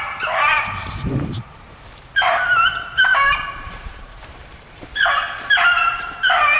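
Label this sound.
beagle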